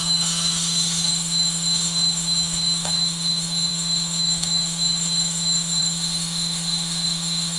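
IBM DDYS SCSI hard disk spinning steadily after power-up: a constant low hum with a thin high whine above it.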